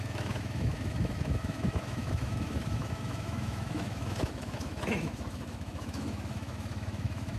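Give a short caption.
Engine of the elephant food wagon running steadily as it drives, a low, even hum.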